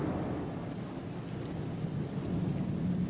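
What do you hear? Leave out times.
Thunder rolling over heavy rain pouring onto pavement and trees.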